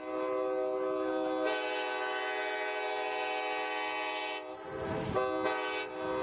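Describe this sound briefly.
Nathan K-5LAR24 five-chime locomotive air horn blowing a chord of several notes in a series of long and short blasts with brief gaps. The train's wheels clatter on the rails as the locomotive passes.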